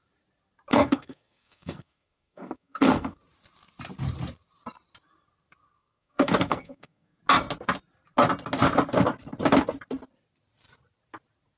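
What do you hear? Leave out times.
Food packages, jars and plastic containers being handled and set down in a wooden under-seat storage bin: a run of separate knocks, thunks and rustles.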